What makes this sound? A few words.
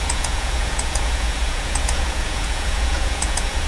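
computer mouse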